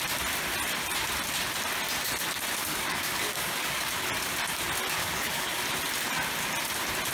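Steady rain falling on garden plants and a wet tiled path, with a few sharper drops now and then.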